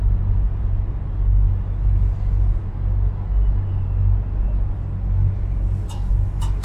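Steady low rumble inside a moving cable car cabin as it travels along the cable, with three sharp clicks close together near the end.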